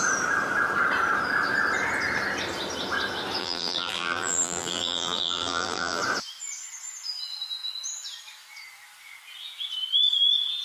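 Small birds chirping and whistling in short high calls over a low, even background hum. The hum cuts out about two-thirds of the way through, leaving only the chirps, then a brief near-silence before a few more high whistles near the end.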